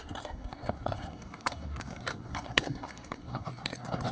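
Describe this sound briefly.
A German Shepherd chewing raw deer meat: irregular crunches and clicks of teeth on meat.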